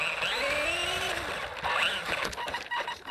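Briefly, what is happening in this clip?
Redcat Racing SumoRC 1/24 mini monster truck's small electric motor whining, its pitch rising and falling over and over as the throttle is worked, heard close up from the truck's roof, with wheels rattling over a hardwood floor and sharp knocks from bumps.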